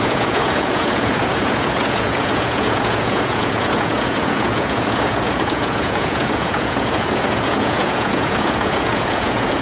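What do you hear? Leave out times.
Steady, faint rain falling.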